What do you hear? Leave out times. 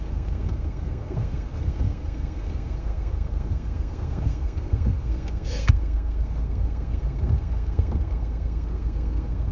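Steady low rumble inside a stationary vehicle's cabin, with rain on the windshield and the wipers sweeping across the wet glass.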